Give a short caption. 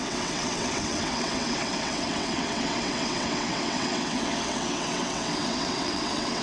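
Handheld propane-butane torch burning steadily, its flame making a continuous rushing hiss close by as it heats the thick section of a die-cast zinc part before brazing.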